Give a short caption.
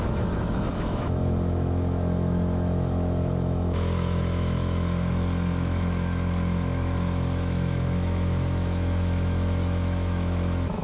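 Small outboard motor running steadily at cruising speed, driving an inflatable dinghy across open sea, with wind and water rushing past. Its note jumps abruptly in pitch and level several times.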